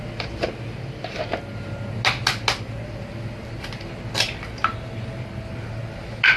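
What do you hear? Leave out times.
Egg being cracked into a bowl.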